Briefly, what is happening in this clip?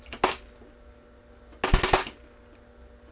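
Bench chisel struck by a mallet, chopping waste out of a joint socket in a pine board.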